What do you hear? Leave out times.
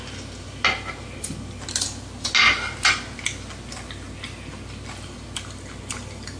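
A person chewing a mouthful of taco salad with tortilla chips, close to the microphone: scattered crunches and mouth clicks.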